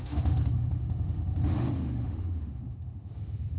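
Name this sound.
motorcycle engine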